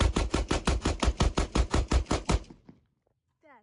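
A rifle fired in a rapid string of shots, about six a second, that stops about two and a half seconds in.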